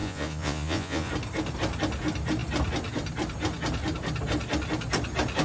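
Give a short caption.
Narrow-gauge steam locomotive pulling away, its exhaust beats starting slow and quickening steadily, with steam hissing, growing louder as it comes nearer.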